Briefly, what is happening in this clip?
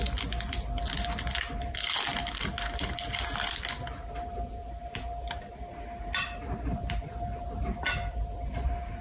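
Plastic chocolate-bar wrapper being handled and torn open.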